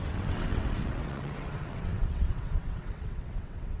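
Street traffic going by: engine rumble with a steady hiss of tyres and air.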